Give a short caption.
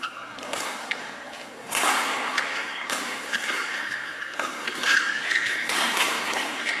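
Badminton rally: a series of sharp racket-on-shuttlecock hits.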